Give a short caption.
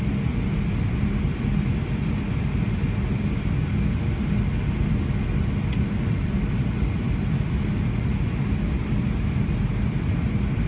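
Steady cabin noise of a Boeing 737-900ER in flight, heard from a window seat over the wing: the low rumble of the CFM56-7B engines and airflow, with a faint steady hum.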